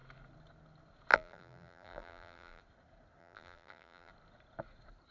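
Downhill mountain bike rolling down a dirt trail, heard from a camera riding along: a steady rumble of tyres on dirt with sharp clicks and knocks from the bike over bumps, the loudest about a second in.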